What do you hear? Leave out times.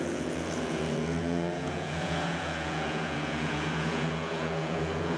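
Several single-cylinder 500cc speedway bike engines racing at full throttle, their pitch rising and falling as the riders accelerate and shut off for the bend.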